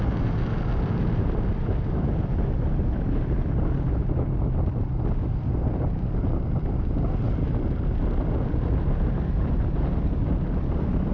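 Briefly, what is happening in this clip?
Steady wind rush on the microphone of a camera on a moving vehicle, with a low drone of travel noise underneath.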